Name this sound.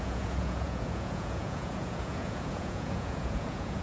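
river rapids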